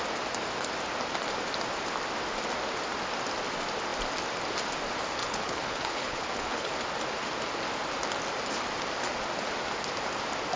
Červená, Kašperské Hory, Czechia - Sumava snow falling from trees
Recording in Cervena in the Sumava National Park, Czech Republic. A winter's morning, snow slowly melting and falling from trees next to a small stream.
16 January 2019, 09:10